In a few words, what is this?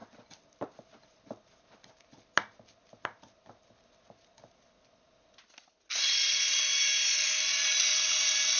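kitchen appliance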